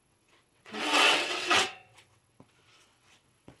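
A wooden board scraping against the wooden jaws of a workbench for about a second as it is pulled free, followed by a couple of light knocks.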